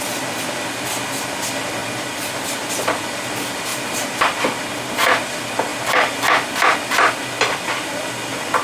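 Kitchen knife cutting a peeled potato on a chopping board: sharp knocks of the blade hitting the board. A few come singly at first, then a quick run of about three a second, then a couple more near the end.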